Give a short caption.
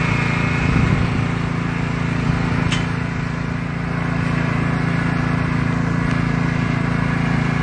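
Lawn tractor engine running steadily under load as it tows a log in a wheeled logging arch.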